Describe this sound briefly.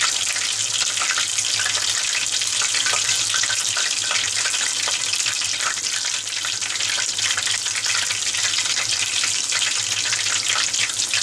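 Tempura frying in a pot of hot oil: a steady, dense crackle and hiss of bubbles around the battered pieces and loose batter bits.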